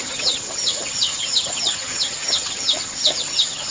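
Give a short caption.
Outdoor ambience.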